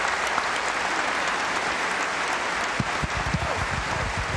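Large audience applauding steadily. From about three seconds in, a run of low thumps sounds under the clapping.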